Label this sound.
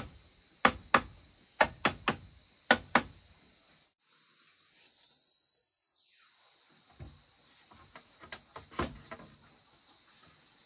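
tool strikes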